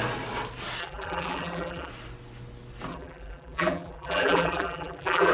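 Wood rubbing and scraping as a wide walnut board is handled and marked on a wooden workbench: a soft scraping at first, then two louder scrapes in the last two seconds.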